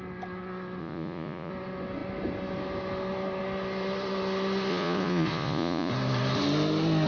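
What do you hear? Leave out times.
Side-by-side rally buggy engines (Can-Am Maverick X3 type) running hard over sand, holding a steady high note and growing louder as they approach.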